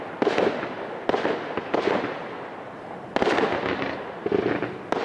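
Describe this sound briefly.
Professional fireworks display.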